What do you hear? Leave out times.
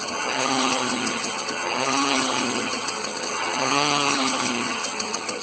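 Yamaha RX 100's 98 cc single-cylinder two-stroke engine revved again and again with the throttle.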